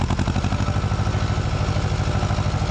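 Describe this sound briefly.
Ursus C-330M tractor's two-cylinder diesel engine running steadily under load while pulling a plough, with its firing pulses close and clear and the engine note shifting slightly a few times.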